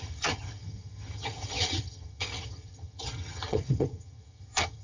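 Two sharp knocks, one about half a second in and one near the end, with softer scraping and rustling handling noises between them.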